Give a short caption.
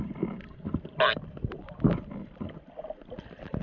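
Muffled underwater sound from a camera held by a diver in the water: irregular knocks and thumps with water noise over a faint steady hum.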